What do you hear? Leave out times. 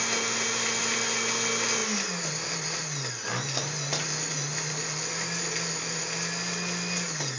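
Countertop blender motor running on a mix of Mountain Dew, whipped cream, cherries, chocolate and sour candy.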